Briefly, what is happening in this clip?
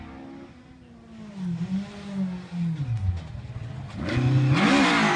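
Rally car engine revving hard through the gears on a stage, its pitch climbing and dropping sharply with each gear change and lift off the throttle.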